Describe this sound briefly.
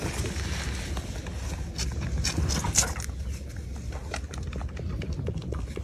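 Young lamb suckling eagerly from a feeding bottle: a run of small sucking and smacking clicks.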